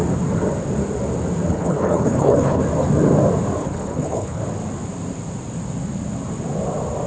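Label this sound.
jet aircraft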